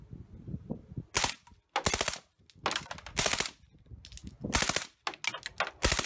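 Suppressed H&K MP5 submachine gun (MP5SD) firing about seven short full-auto bursts, each a quick string of muffled shots, with brief pauses between them.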